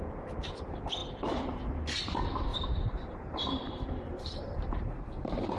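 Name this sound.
tennis ball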